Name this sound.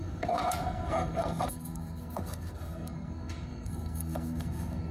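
foil and knife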